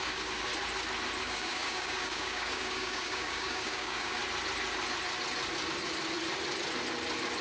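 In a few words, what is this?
tractor engine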